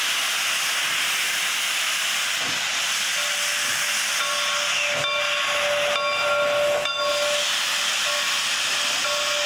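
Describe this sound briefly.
Steam locomotive venting steam: a loud steady hiss from Reading & Northern 4-6-2 Pacific No. 425's cylinder cocks.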